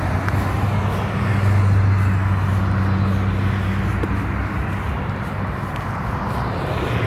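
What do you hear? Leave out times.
Street traffic: several cars passing one after another.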